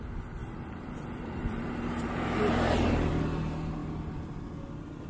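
A motor vehicle passes close by. Its engine hum and road noise swell to a peak about three seconds in, then fade away.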